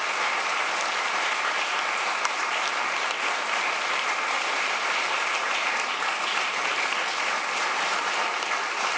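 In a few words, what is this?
applause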